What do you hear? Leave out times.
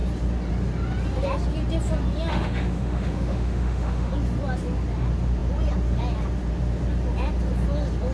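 Vienna U-Bahn train standing at a platform.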